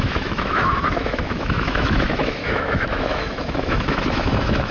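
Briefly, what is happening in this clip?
2019 YT Jeffsy mountain bike riding fast down a dirt singletrack: tyres on dirt and roots with frequent knocks and rattles from the bike as it hits bumps, and wind buffeting the microphone.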